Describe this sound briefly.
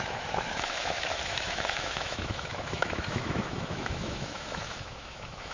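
Ghee heating in an aluminium pot over a wood fire: a low rumble with scattered crackles and clicks.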